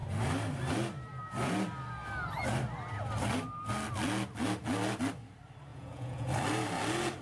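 Illuminator monster truck's engine revving up and down in repeated short bursts as it drives the dirt track.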